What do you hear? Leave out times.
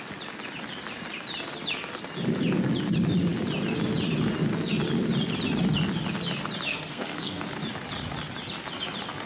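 Steady rain falling.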